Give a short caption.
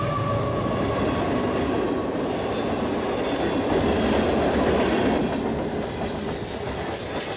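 A CSX freight train's locomotive horn sounds a chord in several blasts, the last one held long, over the low rumble of its GE diesel locomotives as they approach.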